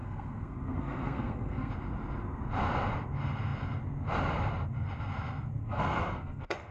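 A player's heavy breathing: three loud, rushing breaths about a second and a half apart over a steady low background rumble. A single sharp crack follows near the end.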